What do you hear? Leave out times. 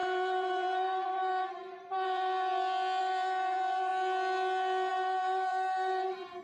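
Horn of an Indian Railways electric freight locomotive sounding long, steady blasts at one pitch.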